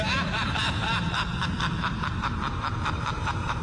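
Motorcycle running along the road with wind noise, under a steady low rumble. Sharp clicks repeat about five times a second, and a few short chirps sound in the first second.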